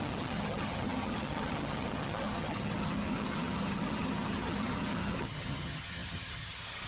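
Water rushing and splashing over rocks in a small stream waterfall, heard close up; it begins abruptly and cuts off suddenly about five and a half seconds in, giving way to a quieter low rumble of wind on the microphone.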